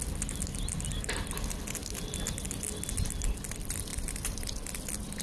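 Running water splashing and spattering as a man washes his face with his hands. A steady crackly patter of droplets sits over a low rumble.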